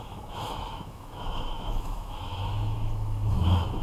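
Heavy breathing, about one breath a second, over the low steady hum of the vehicle's engine inside the cab.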